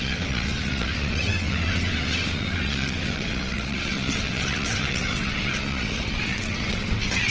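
Steady low hum of outdoor background noise with faint, scattered high chirps; a voice starts right at the end.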